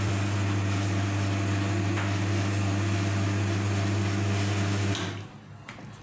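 Commercial espresso machine's pump running with a steady low buzz over rushing water, then cutting off suddenly about five seconds in.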